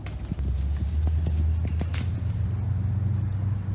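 A low, steady motor hum that grows louder about half a second in and steps up slightly in pitch partway through, with scattered light snaps and rustles of leaves and twigs.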